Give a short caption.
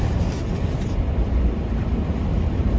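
Semi truck's diesel engine running at low speed as the truck creeps along, a steady low rumble heard from inside the cab.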